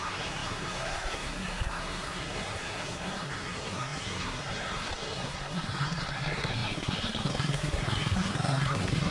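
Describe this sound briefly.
Street traffic in a narrow lane.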